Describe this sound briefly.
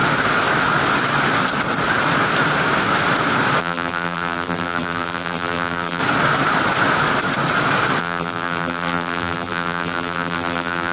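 Heavy rain pouring steadily onto tree leaves and a tiled roof: a dense, even hiss with many small drop ticks.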